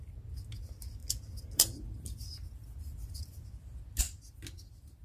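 Sharp metallic clicks of folding pocket knives being handled and laid down on a rubber mat. There are two louder clicks, about two seconds in and about four seconds in, with a few faint ticks between.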